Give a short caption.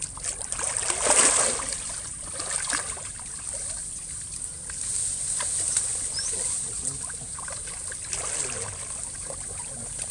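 Shallow muddy water splashing, sloshing and trickling in scattered bursts as bare hands grope through it for fish.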